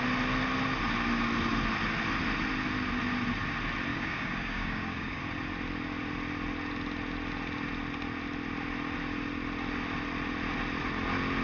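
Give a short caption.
Dual-sport motorcycle engine running at road speed, with steady wind noise on the microphone.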